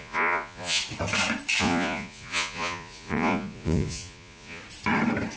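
A steel ladle knocking and scraping against the sides of an aluminium pan while milk is stirred into cooked ragi porridge. About nine sharp clinks come at an irregular pace, each ringing briefly.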